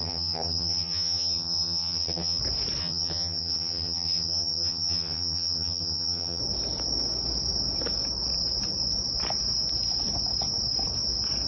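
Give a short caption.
Insect chorus at dusk: a continuous high-pitched trill.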